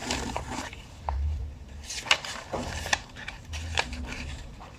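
Glossy paper catalogue pages being handled and turned: irregular soft rustles and page flicks, with short low rumbles of handling noise.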